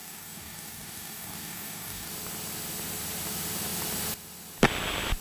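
Steady hiss of a light aircraft's radio and intercom audio, growing slowly louder, then a sharp click and about half a second of static about four and a half seconds in.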